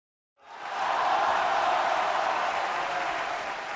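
Applause-like crowd noise that swells in about half a second in, after a brief silence, and then slowly fades.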